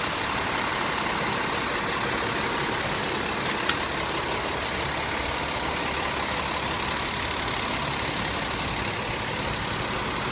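Fire engine's diesel engine running steadily at idle, heard close alongside the truck. There is a single sharp click about three and a half seconds in.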